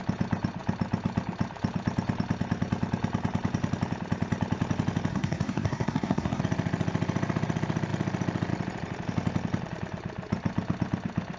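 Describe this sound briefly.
1941 Briggs & Stratton Charger single-cylinder engine running on the bench with a steady beat of distinct firing pulses.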